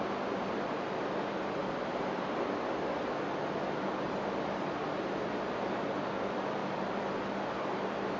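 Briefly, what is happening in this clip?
Steady hiss of background noise with a low hum, unchanging throughout: the noisy sound of a poor-quality recording, with no other events.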